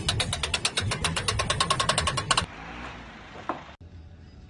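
Rapid hammer blows on a thin galvanized steel stud channel resting on a wooden block, about nine strikes a second, stopping abruptly a little over halfway through. A quieter stretch of faint noise with a single click follows.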